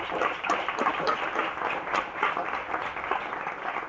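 An audience applauding, many hands clapping together, which fades out just after the end.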